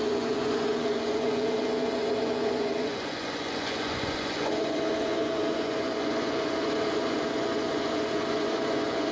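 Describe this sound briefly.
TOS FNK 2 universal milling machine running under power, a steady mechanical hum.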